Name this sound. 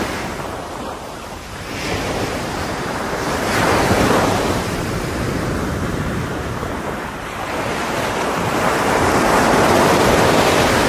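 sea waves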